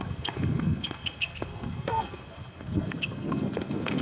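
Tennis play on outdoor hard courts: a run of sharp ball strikes and bounces in quick succession, with a brief squeak about two seconds in and faint voices underneath.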